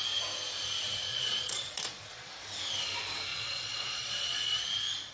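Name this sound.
small motor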